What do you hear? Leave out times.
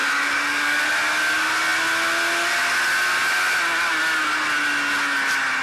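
A race car's engine heard on board at racing speed.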